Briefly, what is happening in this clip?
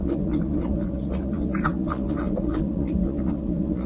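Close-miked chewing and crunching of crispy fried chicken: many small crackling clicks.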